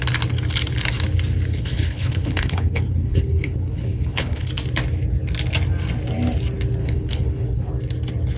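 Pokémon trading cards being handled and slid against one another: a scattered string of faint papery clicks and rustles over a low steady hum.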